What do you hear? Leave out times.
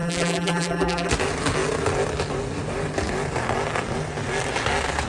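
Pickup truck engines held at high revs with their rear tyres spinning through burnout doughnuts, making a loud, steady noise.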